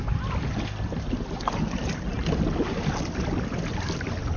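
Kayak paddle dipping and splashing in water, with many small splashes over a steady low rumble.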